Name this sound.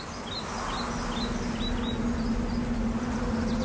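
birds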